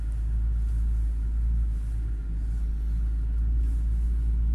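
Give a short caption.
The 2019 UAZ Patriot's ZMZ Pro four-cylinder petrol engine running at low revs while the SUV drives, a steady low rumble with a few faint rustles over it.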